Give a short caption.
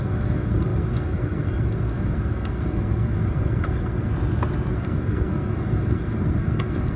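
Light clicks and taps of small bolts and 3D-printed plastic parts being handled and fitted together by hand.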